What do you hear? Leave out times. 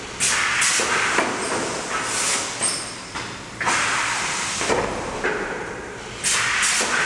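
Industrial thermoforming machine cycling.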